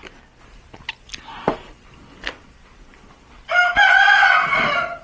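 A rooster crows once, a drawn-out crow of a bit over a second, starting near the end. Before it there are only faint clicks and light crunches.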